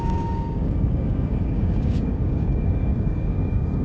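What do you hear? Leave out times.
Airbus A319 cabin noise while taxiing: a steady low rumble of engines and air systems with a thin, steady whine.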